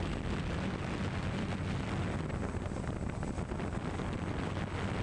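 Steady wind noise on the microphone over distant street traffic, with a low steady hum underneath.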